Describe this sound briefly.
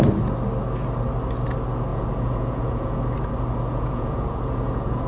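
Scattered small clicks, taps and scrapes of hands twisting wires together and handling a plastic solar post light housing, over a steady low hum.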